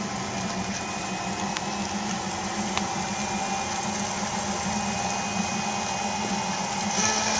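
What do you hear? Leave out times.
Prusa Mendel i2 3D printer printing, its stepper motors humming and whining in shifting tones as the print head and bed move back and forth.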